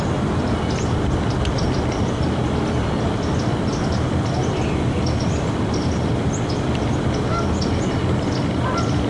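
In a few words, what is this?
birds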